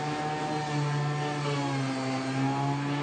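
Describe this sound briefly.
Benchtop thickness planer running steadily with its motor loaded by boards fed through one after another.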